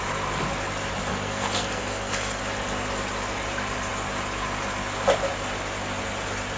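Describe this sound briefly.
Water sloshing and splashing as a hand moves through a shallow tub of fish, over the bubbling of aeration and a steady low hum, with a few sharper splashes along the way.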